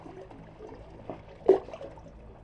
Novigrad, Croatia - square hole
sounds of sea from inside of the square hole
14 July 2013